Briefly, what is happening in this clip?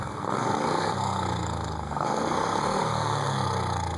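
Golf cart engine running through a new Robertson torque tube exhaust with a Walker muffler.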